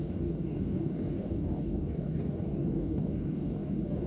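Steady low rumble inside the cabin of a WestJet Boeing 737 taxiing after landing: engine and rolling noise at low thrust.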